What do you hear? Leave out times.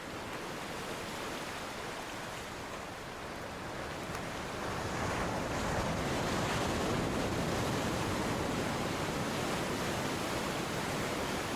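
Rough sea with strong wind.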